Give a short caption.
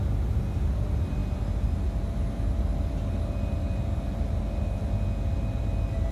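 Kawasaki C151 metro train running, heard from inside the passenger car: a steady low rumble from the wheels and running gear.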